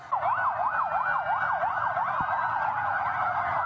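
Several police patrol vehicle sirens sounding together, out of step with one another. They rapidly sweep up and down in pitch, a few times a second, starting about a third of a second in.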